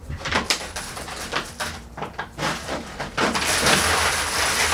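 Metal coins clinking and clattering as hands dig them out of a cut-open plastic jug packed with coins and spill them onto a table, with the plastic jug crinkling under the hands. The clatter grows denser and louder about three and a half seconds in as more coins pour out.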